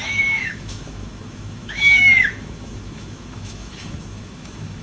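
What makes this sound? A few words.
cockatoo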